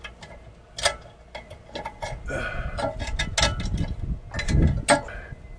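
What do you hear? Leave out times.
Irregular small metallic clicks and taps as a nut, washers and bolt are handled against a steel step bracket while the nut is threaded on by hand.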